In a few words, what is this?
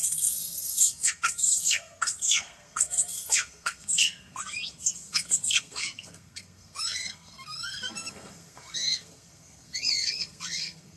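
monkey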